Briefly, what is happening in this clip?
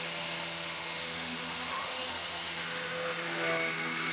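A 48 V, 400 W DC CNC spindle motor runs steadily at about 5,000 RPM under PWM speed control, driving a 1/8-inch Dremel bit that mills a pocket in aspen.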